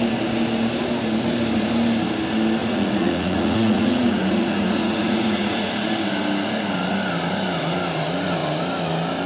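Modified pulling tractor's engine running hard under load as it drags the weight-transfer sled down the track. Its note wavers throughout and sags lower in the last few seconds before climbing again.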